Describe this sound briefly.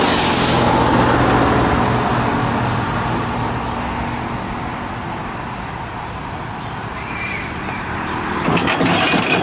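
Road vehicles passing, a steady wash of engine and tyre noise that swells and fades several times.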